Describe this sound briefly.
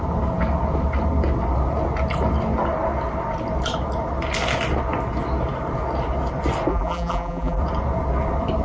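Close-mic chewing and crunching of a soft tortilla wrapped around a crunchy hard taco shell: crisp crackles of the shell breaking.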